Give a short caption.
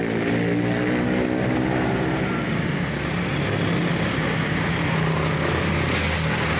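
Road traffic of motor scooters and the occasional car passing close by.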